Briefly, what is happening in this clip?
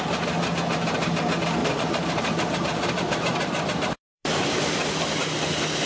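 Steam traction engines working under load hauling a timber trailer: a fast, even chuff of exhaust beats with the hiss of steam.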